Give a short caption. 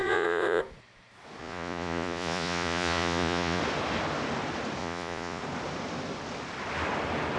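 Submarine surfacing alarm.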